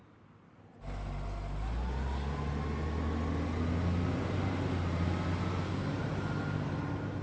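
A large truck's engine running and revving. It cuts in suddenly about a second in, rises in pitch, then holds a steady, loud run.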